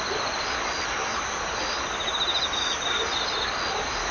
Yeoeui-cheon Stream, Cricket Chirping
여의천 물살, 풀벌레
서울, 대한민국, 24 September 2019, ~17:00